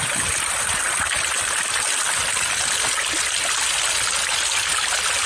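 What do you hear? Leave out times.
Water still falling and trickling behind the icicles of a partly frozen waterfall.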